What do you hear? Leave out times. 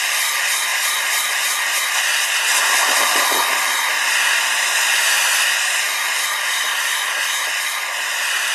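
Handheld gas torch burning with a steady hiss as it heats the sheet-steel panel between the pressed channels, to pre-stretch the metal before hammer forming.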